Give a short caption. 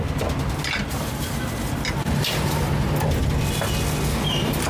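Busy street-food market ambience: a steady low traffic hum with frequent short clicks and clinks of cooking utensils and dishes.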